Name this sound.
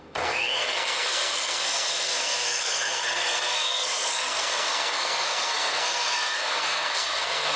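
miter saw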